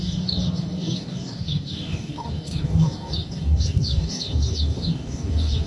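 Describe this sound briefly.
Fairly quiet chorus of many small birds chirping and twittering: dense short high chirps overlapping continuously, over a low uneven rumble.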